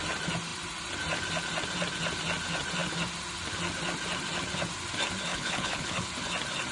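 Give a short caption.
SP168 sidewall sole stitching machine sewing a shoe's sole side seam: a fast, even clatter of needle strokes in runs broken by a few brief pauses.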